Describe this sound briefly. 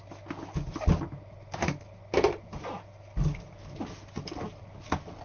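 A sealed cardboard case of trading-card hobby boxes being cut and pulled open, with irregular scrapes, rustles and knocks as the flaps are torn back and the shrink-wrapped boxes are handled, over a steady low hum.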